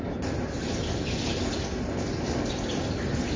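Kitchen faucet running water into the sink, a steady rush that starts abruptly about half a second in.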